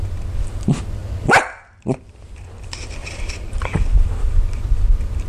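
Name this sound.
dog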